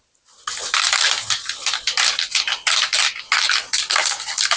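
Undercoating being sprayed in quick, short hissing bursts, several a second, starting about half a second in.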